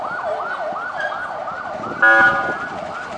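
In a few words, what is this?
siren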